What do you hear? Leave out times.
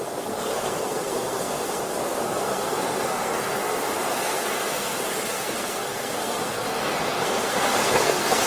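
Sea surf breaking on a pebble beach.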